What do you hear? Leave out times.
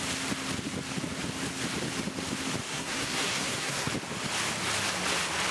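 Motor of a small boat running steadily, with wind buffeting the microphone and water rushing and splashing along the hull.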